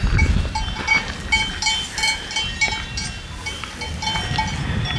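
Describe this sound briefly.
Cowbells on grazing cows clanking irregularly, several bells of different pitches ringing out in short, uneven strokes.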